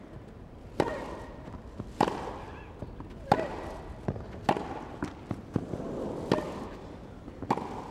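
Tennis rally on a grass court: a tennis ball struck back and forth with racket strikes about every second and a quarter, with softer ball bounces between the hits.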